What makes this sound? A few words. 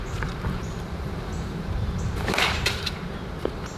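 baseball bat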